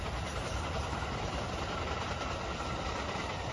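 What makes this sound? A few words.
passenger train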